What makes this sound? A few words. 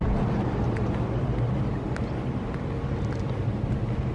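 street traffic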